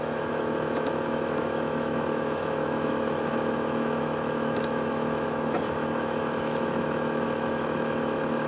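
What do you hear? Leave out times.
Asus X543UA laptop's CPU cooling fan running at high speed, a steady whine of several tones.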